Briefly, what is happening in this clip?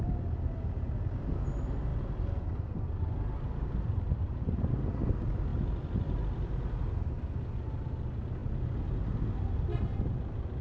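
City street traffic: passing cars give a steady engine and tyre rumble.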